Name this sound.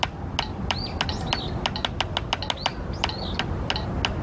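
practice pad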